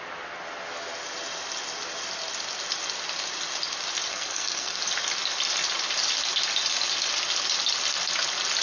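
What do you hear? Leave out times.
Breadcrumb-coated oyster mushrooms deep-frying in a pot of hot oil.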